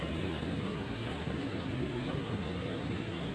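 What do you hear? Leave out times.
Steady rush of water pouring over a river weir.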